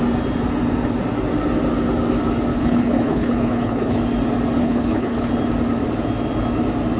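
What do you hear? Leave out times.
Steady ventilation hum with one constant low tone, typical of a bathroom exhaust fan running.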